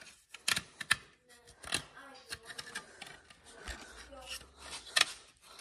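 Scattered light clicks, taps and scrapes of hand tools and fingers working at a cut jet-pump wear ring to pry it out of the pump housing, with a few sharper knocks.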